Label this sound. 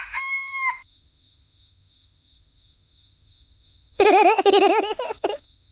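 rooster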